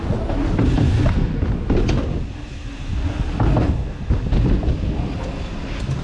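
Mountain bike being ridden fast over a bumpy track: tyres rumbling, with the bike rattling and a few sharp knocks over bumps.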